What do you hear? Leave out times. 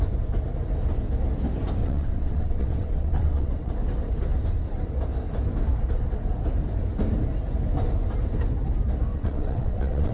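Key System 187 electric railcar running along the track: a steady rumble of wheels on rail, with occasional light clicks from the rail joints.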